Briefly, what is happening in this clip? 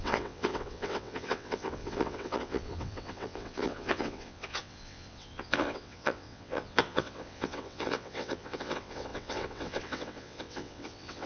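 A 5.5 mm nut driver and small screws clicking and scraping on the hard plastic heater core cover of a truck's heater box as the screws are backed out: irregular small clicks and taps throughout.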